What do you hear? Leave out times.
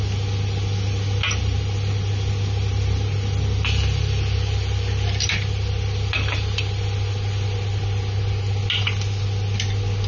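Boiled white clams in their half-shells set down one at a time on a hot nonstick grill pan.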